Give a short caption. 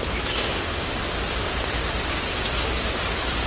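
Dry fibrous plant material crackling and snapping as it is torn apart by hand: a few sharp snaps scattered through.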